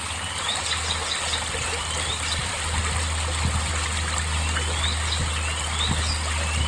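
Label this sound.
stream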